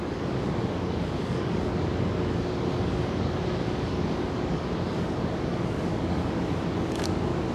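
Steady drone of a small passenger ferry's engine under way, with a low hum, mixed with wind and water noise. A short, thin high chirp sounds about seven seconds in.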